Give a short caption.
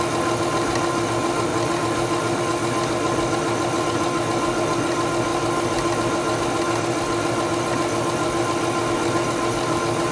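Singer Stylist 7258 computerized sewing machine running at a steady speed while sewing a decorative feather stitch: an even motor hum with a rapid, regular clatter of the needle.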